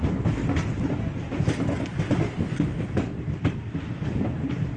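Indian passenger train in motion, heard from its own coach window: a steady low rumble of the running coach with frequent sharp clicks of the wheels over the rails.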